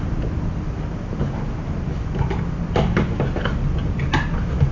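Small cardboard box being opened by hand: a few light taps and clicks of card and contents being handled, the sharpest about three seconds in.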